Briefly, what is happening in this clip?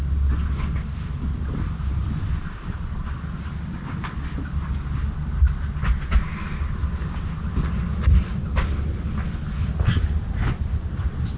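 A cat purring.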